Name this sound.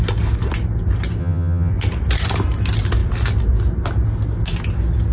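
handling clicks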